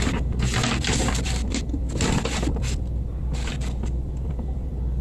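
Sheets of paper rustling as they are handled and turned, in irregular short bursts, the biggest near the end.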